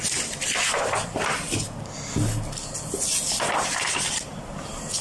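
Sheets of paper being handled and slid into place: faint rustling with a few short taps, in scattered bursts.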